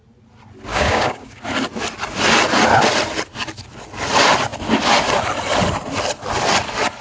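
Christmas wrapping paper crinkling and tearing as a gift is handled, a run of uneven scratchy rustles that starts after about a second and a half of near silence.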